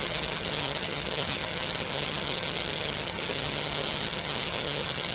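Steady rush of fast-flowing floodwater in a swollen river.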